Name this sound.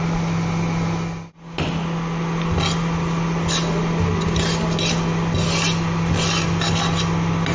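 ladle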